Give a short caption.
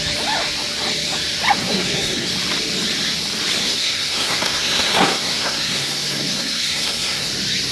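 A folded pop-up mesh tent being handled on a foam mat, a small click.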